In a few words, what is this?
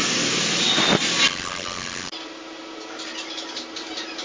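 arc welder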